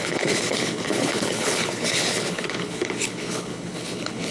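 Contents of a fish shipping box being handled: light rustling of plastic and paper with scattered small clicks and taps, busiest in the first couple of seconds.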